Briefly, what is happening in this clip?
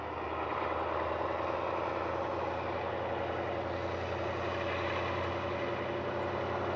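TCDD DE24000-class diesel-electric locomotive's engine running with a steady heavy drone, while its multi-tone air horn sounds several times.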